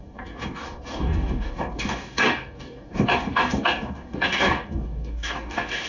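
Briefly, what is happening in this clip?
Kitchenware clinks and knocks: a pastry brush tapping a small bowl and a metal baking tray of bread buns being handled on the counter.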